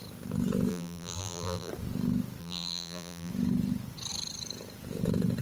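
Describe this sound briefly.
Calico kitten purring faintly while being petted.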